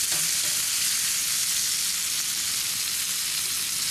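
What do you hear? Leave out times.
Flour-dredged chicken cutlets sizzling steadily in butter and olive oil in a hot skillet, the even sizzle of a pan hot enough to sauté and brown.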